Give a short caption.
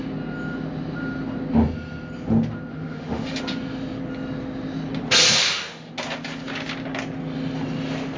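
Oshkosh Striker fire truck's diesel engine running steadily, heard from inside the cab, with a backup alarm beeping at a steady rate for much of it and a few knocks.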